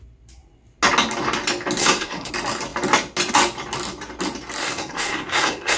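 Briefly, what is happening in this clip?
Hand socket ratchet clicking in runs as the trainer's mainframe bolts are tightened.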